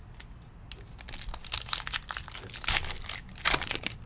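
Foil wrapper of a football trading card pack crinkling and tearing as it is pulled open by gloved hands. It is a dense run of sharp crackles from about a second in to near the end.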